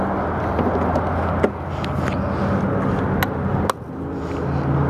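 Sharp hard-plastic clicks and knocks, four or so, as the air filter is worked into an ATV's plastic airbox, over a vehicle engine running steadily.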